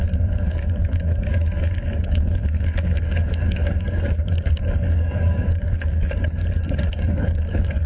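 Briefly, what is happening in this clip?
Voodoo Bantu hardtail mountain bike descending a rough trail at speed: heavy wind rumble on the camera microphone, with constant rattling and sharp clacks from the bike's frame, chain and tyres striking the ground.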